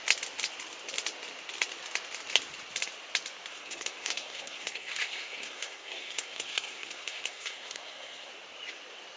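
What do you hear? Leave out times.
Small wood fire crackling under a cooking pot, with many irregular sharp pops.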